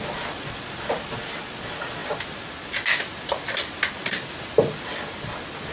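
Dry-erase marker writing on a whiteboard: faint strokes, with a quick cluster of sharper strokes or clicks a little past halfway.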